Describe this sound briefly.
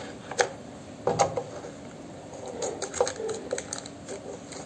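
Scissors snipping through thin plastic tint film, trimming the excess from around the edge of a car tail-light lens, with the film crinkling.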